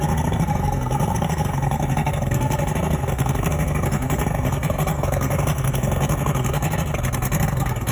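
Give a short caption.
Outboard motor idling steadily just after starting, with its cowling off, running out of the water on a garden hose; its speed wavers slightly.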